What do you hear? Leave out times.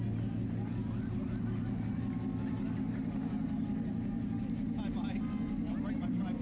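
Lifted full-size pickup truck's engine running steadily at parade pace, a deep, even drone, with voices of the crowd over it.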